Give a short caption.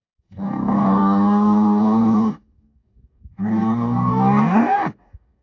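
Black Angus bull bellowing: two long calls.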